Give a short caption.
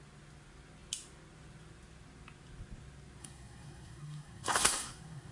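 Small plastic clicks as a Beyblade top is fitted onto its launcher.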